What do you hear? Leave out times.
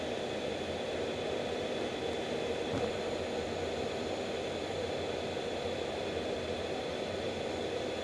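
The twin turbofan engines of an F/A-18F Super Hornet, heard from inside the cockpit, run steadily at low power.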